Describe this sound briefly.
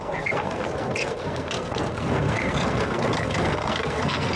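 A horse-drawn covered carriage rattling and creaking in motion: a dense clatter of wood and fittings.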